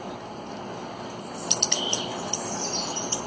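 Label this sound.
bird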